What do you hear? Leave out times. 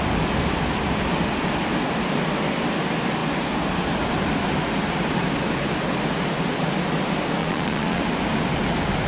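Steady rushing of a mountain creek's water running over rocks and stones.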